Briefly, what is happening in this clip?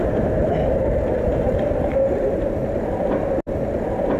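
Mountain bike rolling on concrete, with wind rushing on the microphone: a steady noisy rush.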